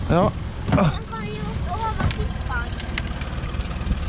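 Small Yamaha outboard motor running steadily, driving the boat through the water, with a short word spoken near the start.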